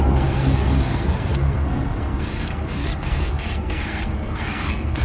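Aerosol spray can of clear coat hissing in a series of short bursts from about two and a half seconds in, as a coat is sprayed onto bare metal BMX handlebars. A brief sharp knock comes near the end.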